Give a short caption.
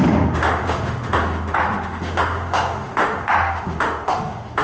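Table tennis rally.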